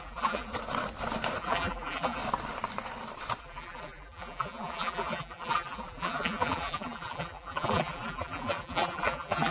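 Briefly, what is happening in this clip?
Foil packets and a cardboard box crinkling and rustling as they are handled, with sharp crackles and a little tearing.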